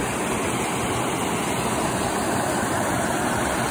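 A shallow river rushing steadily over rocks, with water pouring through a small cascade between limestone boulders.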